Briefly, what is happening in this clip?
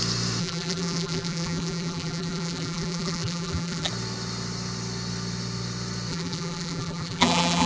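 John Deere tractor's diesel engine running steadily as the tracked tractor pulls a planter that is spreading pelleted fertilizer.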